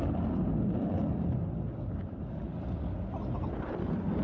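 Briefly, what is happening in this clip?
Fixed-wing aircraft flying past overhead, its engine noise swelling and fading with sweeping shifts in pitch.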